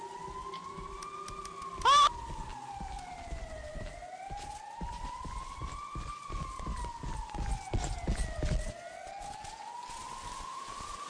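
A siren wailing, its pitch slowly rising and falling about every four and a half seconds, over loud, irregular low thumps from about two and a half to eight and a half seconds in. A short, sharp squeal cuts in about two seconds in.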